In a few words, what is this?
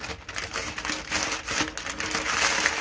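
paper bag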